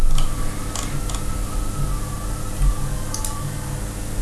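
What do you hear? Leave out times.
Computer keyboard typing.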